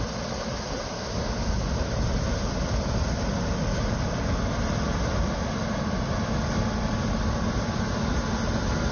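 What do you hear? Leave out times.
Gleaner S96 combine harvesting, its six-cylinder 8.4-litre twin-turbo diesel and threshing machinery making a steady heavy drone with a high whine.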